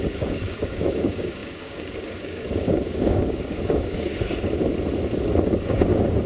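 Wind buffeting the microphone over the low rumble of an approaching LDH 1250 diesel-hydraulic locomotive.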